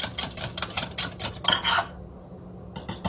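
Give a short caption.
Wire whisk beating eggs into buttermilk in a glass measuring cup: a fast, steady run of clicks as the wires strike the glass.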